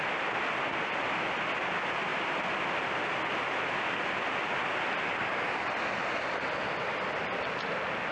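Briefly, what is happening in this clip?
Steady rushing of a shallow mountain stream and water spilling over a small concrete weir, with a few faint ticks.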